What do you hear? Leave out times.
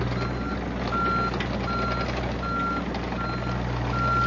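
Komatsu PC35MR mini excavator's diesel engine running as the machine tracks about, its travel alarm beeping steadily and evenly. The engine grows louder at times under load.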